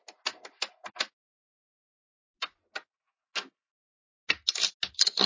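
Small magnetic balls clicking and snapping together as they are set in place by hand: a quick run of clicks at the start, three single clicks in the middle, then a dense cluster of louder clicks near the end.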